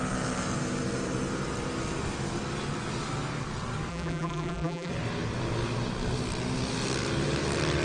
Soundscapes > Other
Supermoto Polish Championship - May 2025 - vol.4 - Racing Circuit "Slomczyn"
Recorded on TASCAM - DR-05X; Field recording on the Slomczyn racetrack near Warsaw, PL; Supermoto Championship;
bikes, racetrack, slomczyn, supermoto, tor, warszawa